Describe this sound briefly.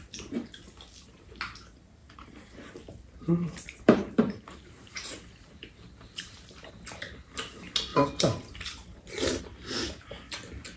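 Two people eating fried rice: spoons scraping and clicking against ceramic bowls, with quiet chewing, in short irregular sounds.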